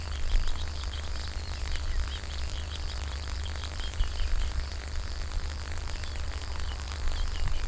This sound was pop up from the cables of electricity.
Αποκεντρωμένη Διοίκηση Ηπείρου - Δυτικής Μακεδονίας, Ελλάς, 9 June